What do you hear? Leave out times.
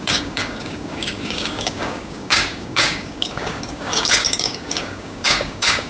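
Steel wire brush scrubbing a hot forged steel leaf held against the anvil.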